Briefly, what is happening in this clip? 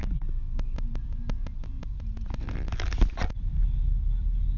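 Steady low rumble of a moving van's engine and road noise heard from inside the cabin.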